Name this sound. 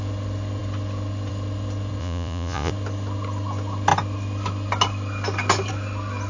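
espresso machine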